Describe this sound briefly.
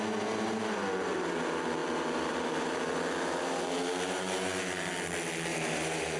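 Several 500 cc speedway motorcycles with single-cylinder GM engines racing, a loud, unbroken engine howl whose pitch keeps rising and falling as the riders open and shut the throttle.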